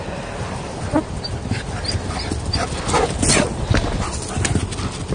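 Dogs playing, giving a few short, scattered barks and yips, the loudest about three seconds in.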